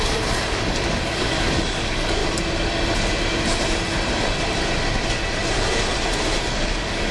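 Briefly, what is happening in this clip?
Freight train of open-top coal cars rolling steadily past close by: the continuous running noise of steel wheels on rail, at an even, loud level throughout.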